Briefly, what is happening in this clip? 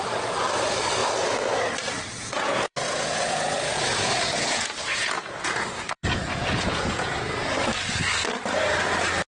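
Skateboard wheels rolling on concrete, with sharp clacks of tail pops and landings and the scraping of the board grinding and sliding on ledges. The sound breaks off abruptly several times between clips.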